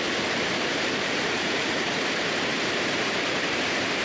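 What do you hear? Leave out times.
Mudflow of rock debris and water pouring down a mountain scree slope: a loud, steady rushing noise without let-up.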